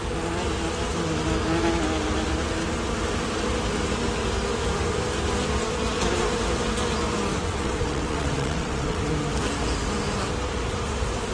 Soundscapes > Nature
Bees on ivy 10/03/2023
Bees pollinating ivy